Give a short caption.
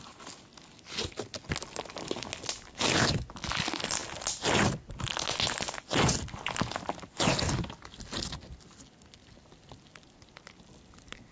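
Glitter-filled slime squished, folded and kneaded by hand: sticky clicks, pops and crackles.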